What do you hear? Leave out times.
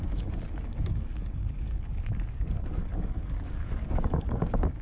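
Wind buffeting the microphone and tyres rumbling over a rough dirt trail as an electric mountain bike is ridden along, with the frame and parts rattling and knocking over the bumps.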